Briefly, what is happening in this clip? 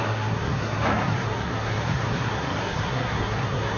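Steady low engine drone on a ferry's enclosed car deck as motorhomes drive slowly aboard.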